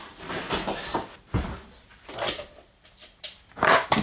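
A chest freezer being shoved into place: scraping and knocking, with a heavy thud about one and a half seconds in. A louder clatter follows near the end.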